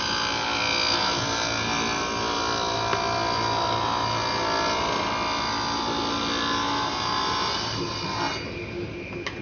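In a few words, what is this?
table saw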